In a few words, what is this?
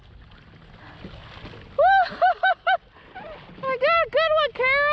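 woman squealing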